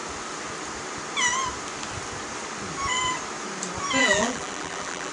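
A cat meowing loudly three times.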